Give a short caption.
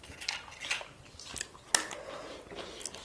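Two people eating rice and pork curry by hand: irregular crisp crunches and chewing, from bites of papad and cucumber.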